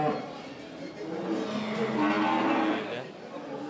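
Cattle mooing: one long, steady moo in the middle.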